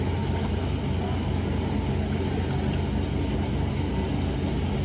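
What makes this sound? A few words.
machinery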